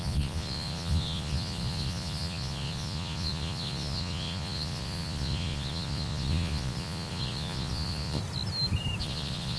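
Small songbirds chirping and whistling throughout, with a rapid trill near the end, over a steady low rumble.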